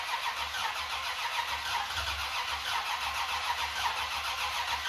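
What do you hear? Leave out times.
Freshly built high-compression (13.5:1) carburetted LS1 V8 running with no mufflers.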